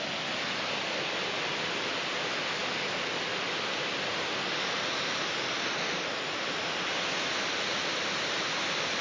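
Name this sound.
waterfall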